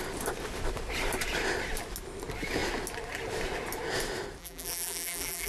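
Small ice-fishing reel being wound in against a hooked lake trout: faint, irregular clicks and handle rattle over a low hiss.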